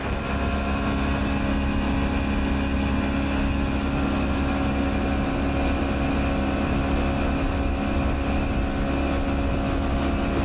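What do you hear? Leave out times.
Outboard motor running steadily at part throttle, pushing a small aluminum boat across the water.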